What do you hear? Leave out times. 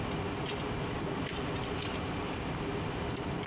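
Motorised satellite antenna mount running while it stows: a steady faint hum with a few sharp ticks scattered through.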